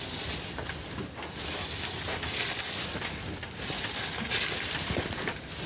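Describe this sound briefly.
Paint roller on a long pole rolling paint onto a rough concrete wall.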